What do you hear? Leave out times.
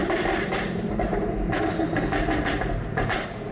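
Jaguar F-Type R Coupe's supercharged V8 through its stock exhaust, heard from inside the cabin.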